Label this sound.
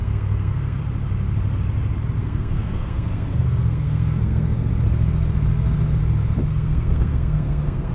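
motorcycle engine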